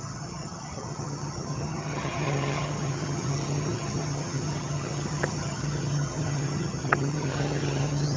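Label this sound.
outdoor ambience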